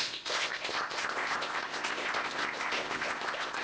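An audience applauding: many hands clapping together in a steady patter.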